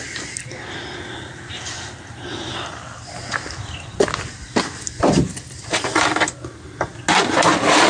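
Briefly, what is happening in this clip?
Liquid running and dripping into a plastic jug from a Chevy HHR's fuel rail, pushed out by the electric fuel pump, which is running on a wire-jumpered relay. What comes out is mostly water, not gasoline.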